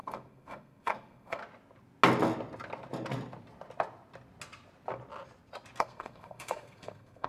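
Screwdriver working a stripped screw out of a plastic radio housing: a run of short clicks and ticks, about two or three a second, as the bit slips and catches in the worn screw head, with one louder clatter of the housing about one and a half seconds in.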